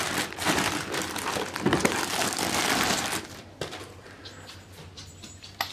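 Thin plastic bag crinkling and rustling as it is pulled off an object by hand, loud for about four seconds, then a few quieter crinkles and handling clicks.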